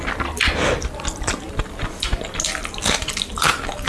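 Close-miked chewing of a mouthful of rice and egg curry, with wet mouth sounds and a few sharp smacking clicks, the loudest about half a second in and twice near the end.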